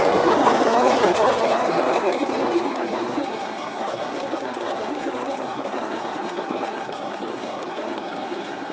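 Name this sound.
miniature train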